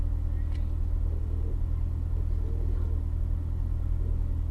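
2015 Corvette Z06's supercharged 6.2-litre LT4 V8 idling steadily, a low-pitched, even sound heard from inside the cabin.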